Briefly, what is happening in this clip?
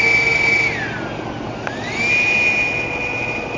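Ducted fans of a radio-controlled model boat running at high speed with a steady high-pitched whine.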